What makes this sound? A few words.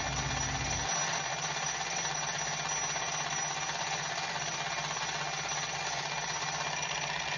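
alarm clock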